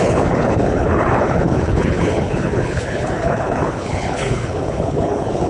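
Steady low outdoor rumble with wind on the microphone, fading slightly, with a faint click or two.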